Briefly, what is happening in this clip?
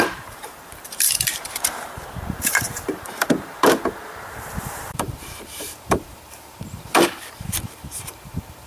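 Cold Steel Bushman knife chopping into 2x2 lumber.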